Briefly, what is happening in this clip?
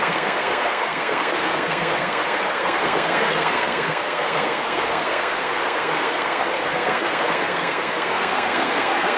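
Shallow stream running over stones and small rapids: a steady rush of water.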